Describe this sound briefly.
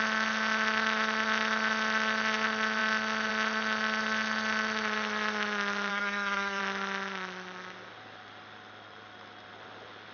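The model airplane's motor and propeller run with a steady whine.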